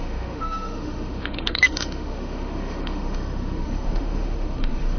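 Steady low engine and road rumble of a moving vehicle heard from inside the cab, with a short cluster of sharp clicks and knocks about one and a half to two seconds in.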